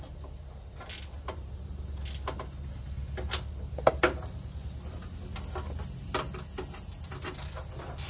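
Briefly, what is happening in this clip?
Ratchet and socket clicking and clinking in short bursts as the bolts of a starter solenoid are tightened onto a truck's fender well, over a steady low hum and a steady high-pitched chirring.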